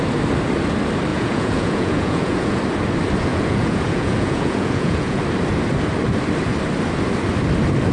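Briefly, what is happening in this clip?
Wind rushing across the microphone outdoors: a steady, even rush with gusty low rumble and no bird calls.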